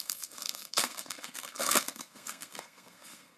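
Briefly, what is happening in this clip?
Foil trading-card pack wrappers crinkling and tearing as packs are ripped open and handled, in bouts with quieter pauses between.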